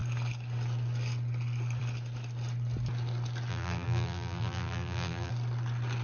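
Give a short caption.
Cockle shells clattering and scraping against each other and the pot as they are stirred in water, a dense run of small clicks. A steady low hum runs underneath.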